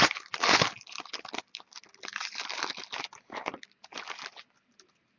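Foil wrapper of a Strata football card pack being torn open and crinkled in the hands: a quick run of crinkles and rips that stops near the end.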